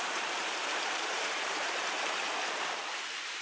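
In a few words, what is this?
stream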